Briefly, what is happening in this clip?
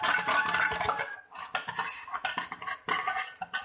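Kitchen handling sounds while instant noodles are cooked in a frying pan.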